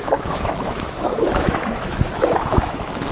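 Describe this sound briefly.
Kayak paddle strokes: the blades dipping and splashing in lake water over and over in an uneven rhythm.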